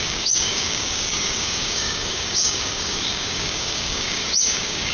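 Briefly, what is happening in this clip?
Tropical forest ambience: a steady high insect drone.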